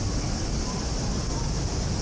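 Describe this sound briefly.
Steady outdoor ambience: a constant high-pitched hiss over a low, uneven rumble, with no distinct events.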